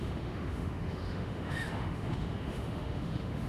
醉月湖, National Taiwan University - Goose calls and Birds sound
Chirp, Goose calls and Birds sound
Zoom H2n MS+XY